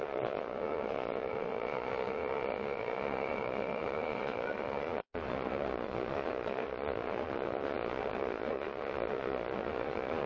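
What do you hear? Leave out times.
London Underground 1967 Stock train heard from inside the car while running.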